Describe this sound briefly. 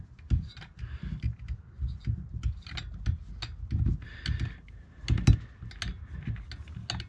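A screwdriver working at a screw recessed deep inside a chainsaw's intake housing.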